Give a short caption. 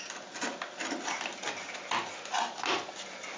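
Small clicks, taps and knocks of a plastic outlet cover plate being handled and fitted onto a blue plastic electrical box. It goes quiet for a while.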